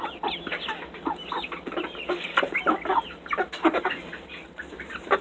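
A flock of hens clucking softly, many short calls overlapping.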